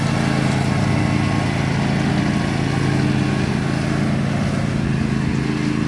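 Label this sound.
lawn mower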